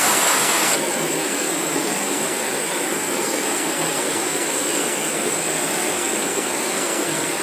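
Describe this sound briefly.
Night-time outdoor ambience: a steady high-pitched insect drone over an even rushing hiss.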